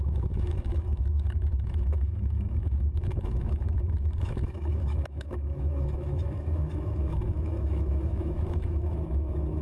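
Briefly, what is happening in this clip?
Mountain bike riding fast over a dirt trail, heard through a bike-mounted camera: a loud, steady low rumble of wind on the microphone and trail vibration, with knocks from bumps in the ground.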